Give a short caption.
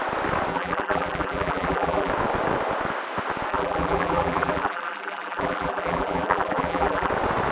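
Wind rushing over the microphone of a camera mounted on a radio-controlled model plane in fast, low flight.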